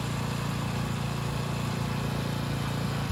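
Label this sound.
trencher engine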